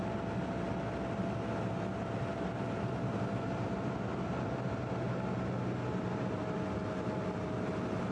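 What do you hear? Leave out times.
Cessna 172N Skyhawk's four-cylinder Lycoming engine and propeller droning steadily in cruise, heard inside the cabin, with a thin steady whine that sinks slightly in pitch.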